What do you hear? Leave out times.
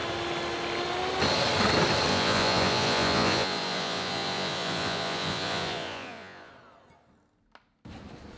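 Electric hand mixer running, its beaters whipping hot gelatin-sugar syrup into marshmallow in a plastic bowl.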